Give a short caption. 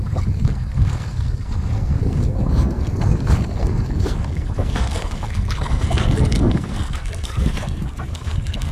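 Choppy river water sloshing and splashing right at a microphone held at the water's surface, with dogs paddling close by and wind rumbling on the microphone.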